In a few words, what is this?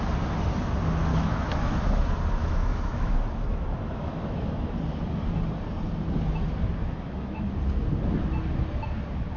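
traffic noise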